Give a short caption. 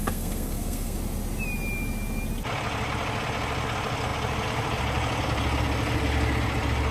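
Log truck's diesel engine running steadily.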